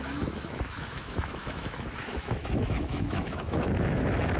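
Wind buffeting the microphone on a small sailing dinghy under way, a rough low rumble that grows louder about four seconds in.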